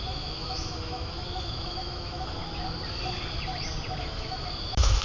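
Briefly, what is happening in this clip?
Woodland ambience of insects trilling steadily at a high pitch, with a faint, rapidly repeating lower call beneath them and two short rising chirps.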